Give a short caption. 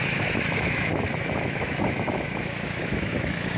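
Heavy rain heard from a covered tricycle sidecar: a steady hiss of rain and tyres on the wet road with a low engine drone, and scattered taps of raindrops on the canopy and plastic curtain.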